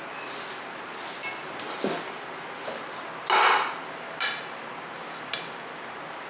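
Kitchen utensils and dishes knocking and clinking, about six separate strikes. The loudest, a little past halfway, rings briefly like metal or glass.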